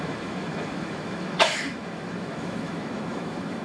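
Kobe Electric Railway 1100-series electric train, heard from behind the driver's cab, running with a steady low rumble as it pulls out of a station. About one and a half seconds in, a single short, sharp burst of noise stands out as the loudest moment.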